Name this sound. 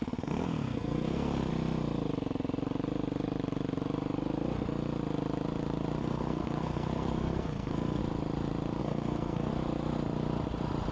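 dirt bike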